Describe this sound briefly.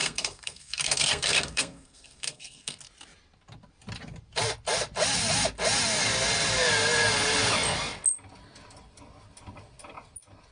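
Ribbed plastic flexible extraction hose being handled, rubbed and scraped as it is worked onto a table saw's dust outlet, with scattered knocks.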